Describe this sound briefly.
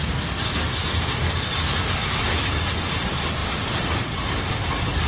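KiwiRail coal train's container wagons rolling past at close range: a steady rumble and rattle of steel wheels on the rails, with scattered clacks as the wheels pass over rail joints.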